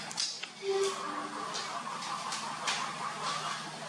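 A baby monkey scrambling on a folding cot's woven webbing and metal tube frame. There is a sharp click about half a second in, then scattered light taps and rustles.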